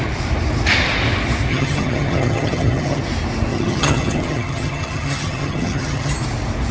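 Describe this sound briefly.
Diesel shunting locomotive running slowly while it moves a passenger coach, giving a steady low engine rumble. Short hisses break in a few times.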